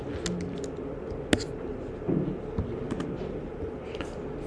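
A few scattered computer keyboard keystrokes and mouse clicks, one sharper click about one and a half seconds in, over a steady low background hum.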